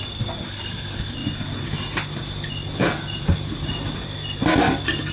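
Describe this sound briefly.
Insects chirring steadily in a rhythmic pattern, with a few knocks from the dough work on a steel plate.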